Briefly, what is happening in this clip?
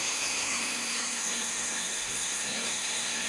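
Handheld rotary tool spinning against a Mikuni carburetor body to clean off deposits, a steady motor whine whose pitch sags and recovers as it is worked.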